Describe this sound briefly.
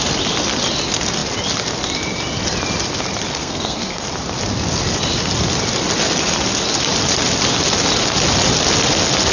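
Leaves rustling in a breeze.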